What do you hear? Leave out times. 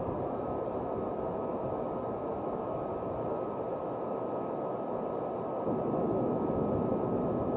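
High-power leaf blower running steadily, blowing air through a dryer vent duct, with a steady high whine over the rush of air.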